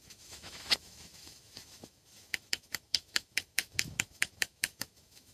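Canon DSLR shutter firing in continuous burst mode: about thirteen sharp clicks at roughly five a second, after a single click about half a second in.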